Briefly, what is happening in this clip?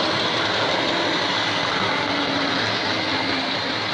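Hornby OO gauge Terrier model locomotives pulling trains of wagons round the track, a steady running sound of the motors and wheels on the rails.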